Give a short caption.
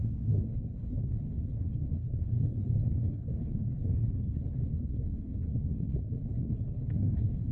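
Low, steady rumble of water, an underwater ambience, with faint scattered clicks.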